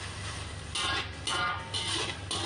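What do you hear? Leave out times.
Metal spatula scraping and clanking against a wok as pucuk miding fern shoots are stir-fried, over a steady low sizzle.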